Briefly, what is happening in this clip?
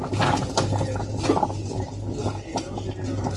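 Wooden spoon stirring thick rice pudding in a steel pot: soft scrapes and many small scattered taps against the pot, over a low steady hum.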